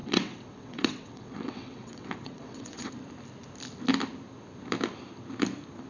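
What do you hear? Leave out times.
A dry chunk of Koksol edible clay being bitten and chewed.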